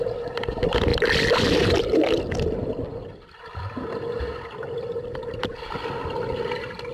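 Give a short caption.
Water sloshing and gurgling against a waterproof camera held underwater in a swimming pool, muffled, in irregular surges, with a steady hum underneath.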